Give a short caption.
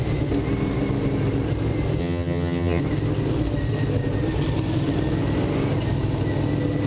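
Onboard sound of a dirt-track sportsman modified's V8 engine at racing speed, its pitch falling and rising with the throttle.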